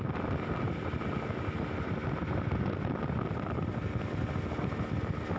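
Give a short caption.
Outboard motor of a small boat running steadily at speed, with strong wind buffeting the microphone.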